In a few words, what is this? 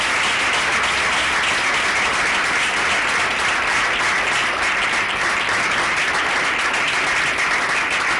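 applause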